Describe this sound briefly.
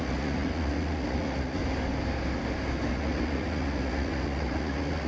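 Pulse-jet bag filter dust collector running, its induced-draft fan giving a loud, steady machine hum.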